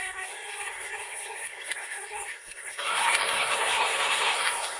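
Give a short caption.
Petrol brush cutters running as they cut weeds, their engine whine wavering up and down with the throttle.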